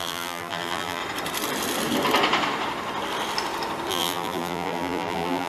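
Zip-line pulley trolley running along a steel cable, a continuous mechanical rattle.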